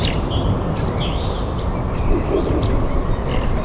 Jerzmanowskich Park, Kraków, Polska - (740) Easter afternoon in Jerzmanowskich Park
Birds (eurasian blue tit and european starling ) chirping in the park.
Recordred with Tascam DR-100 MK3
Sound posted by Katarzyna Trzeciak